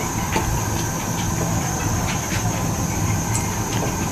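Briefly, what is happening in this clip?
Steady low hum and hiss of a lit stove heating oil in an aluminium kadhai.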